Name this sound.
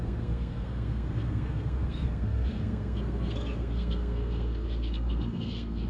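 ambience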